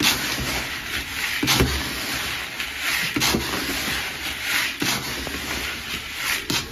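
Dry mixed grain pigeon feed rustling and pouring as it is stirred with a plastic scoop in a plastic bucket, in strokes about every second and a half.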